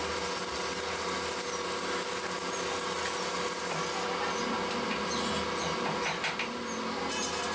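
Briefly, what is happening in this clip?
Metal lathe's electric motor humming steadily.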